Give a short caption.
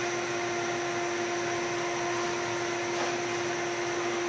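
Shop vacuum running steadily with a high motor whine as its hose sucks dirt from a garden tractor's frame.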